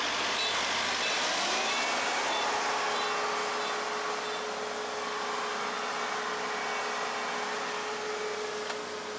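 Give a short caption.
Four-row rice combine harvester running while harvesting, its diesel engine and cutting and threshing machinery making a loud steady drone.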